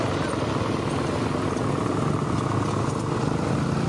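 Several engines running at low speed as they pass: a Ford diesel tractor together with a line of ATVs and small dirt bikes, making a steady, even mix of engine noise.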